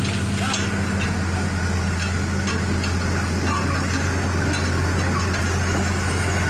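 Vehicle engine running with a steady, unchanging low hum, mixed with rough noise and scattered clicks as a pickup truck churns through deep mud.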